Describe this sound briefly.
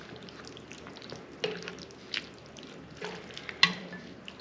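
Spoon scooping baked beans out of a cast-iron Dutch oven into a ceramic mug: scattered light clicks and taps of the spoon against pot and mug, with soft wet plops of the beans.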